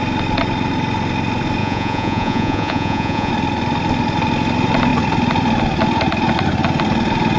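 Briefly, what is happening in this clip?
Motorcycle engine running steadily during a ride.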